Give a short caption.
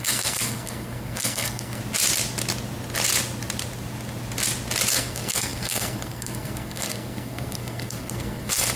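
MoYu Cubing Classroom MF5 5x5 speed cube being turned fast during a solve: irregular runs of quick plastic clicking and clacking as the layers snap round, broken by short pauses.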